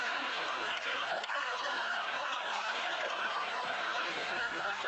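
Studio audience laughing in one long, steady wave of many voices.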